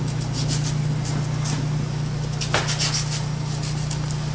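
Serrated steak knife sawing through a hand-held tomato, a series of short, faint rasping strokes, over a steady low hum.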